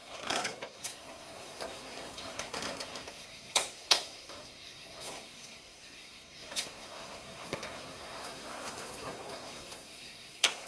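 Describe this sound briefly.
Homemade electric lawn tractor running in spurts with a steady mechanical whir, pushing loose dirt with a front blade, with sharp clicks and knocks at irregular times.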